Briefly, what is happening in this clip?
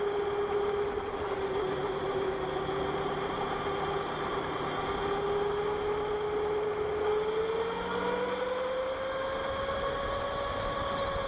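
Electric go-kart running at speed, heard from on board: a steady motor whine over tyre and rolling noise.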